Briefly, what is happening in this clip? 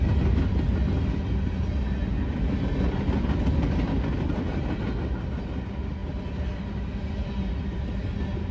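Freight train of open-top coal hopper cars rolling past at speed.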